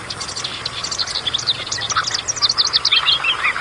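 Small birds chirping, with many short, quickly repeated high calls.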